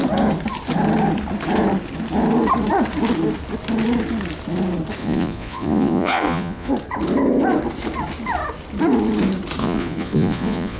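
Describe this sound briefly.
A litter of three-week-old standard goldendoodle puppies making a busy run of short, high yips, small barks and whimpers, with some play growling as they tussle.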